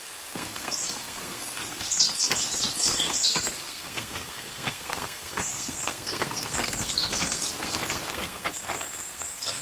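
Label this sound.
paper bag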